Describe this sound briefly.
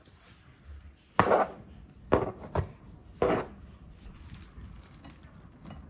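Irregular handling noises: rustling and crinkling, with scattered knocks and clicks.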